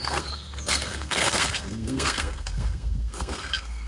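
Footsteps crunching on gravel, with a short whistled bird call right at the start and a louder crunch about one and a half seconds in.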